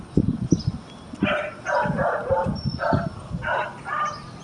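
A dog barking faintly: a run of short, separate barks starting about one and a half seconds in.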